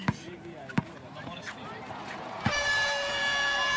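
A basketball bounces twice on a court, with voices faint behind it. From about two and a half seconds in, a loud, steady buzzer tone sounds.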